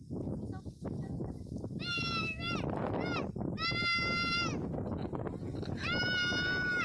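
A young child squealing in three long, very high-pitched cries, each rising, holding steady and then falling away. Wind rumbles on the microphone underneath.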